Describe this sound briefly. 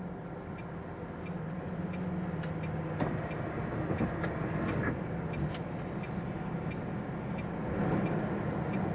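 Diesel engine of a MAN TGX tractor unit running steadily at low speed as the artic rolls slowly, with scattered light clicks and knocks.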